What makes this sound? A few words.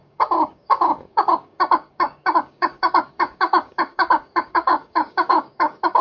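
chukar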